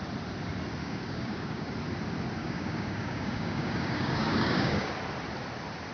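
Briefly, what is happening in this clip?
Steady rushing roar of the flooded Sapta Koshi river pouring through the Koshi Barrage.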